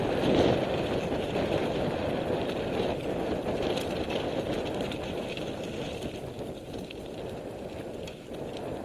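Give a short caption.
Mountain bike ridden fast down a dirt forest singletrack: steady tyre noise on the trail with the bike rattling over the bumps.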